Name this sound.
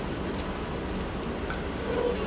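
simmering pot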